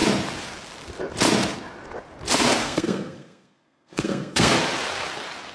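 Dry straw being struck and flung in a heap: five sharp swishing crashes, the last two close together, each trailing off in a rustle of straw.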